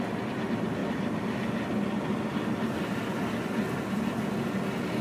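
A 1968 GMC 4903 highway coach running at road speed, heard from the driver's area: a steady, low engine drone mixed with road and tyre noise.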